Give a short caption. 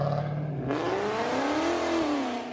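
A car accelerating hard away down the street.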